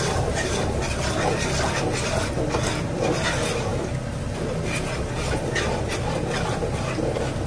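Wooden spatula stirring a thin, watery tomato sauce in a non-stick frying pan, with a continuous wet swishing and many short scrapes against the pan.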